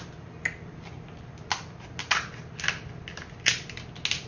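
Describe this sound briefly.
Cooked crab leg shells being snipped with kitchen scissors and cracked apart by hand: a string of sharp, irregular cracks and clicks.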